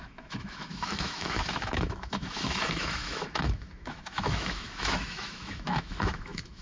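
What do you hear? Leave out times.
Hands working wires and plastic trim under a car dashboard, fitting a switch into a blank switch-panel slot: irregular clicks and knocks of plastic parts, with rustling and scraping of wire and trim.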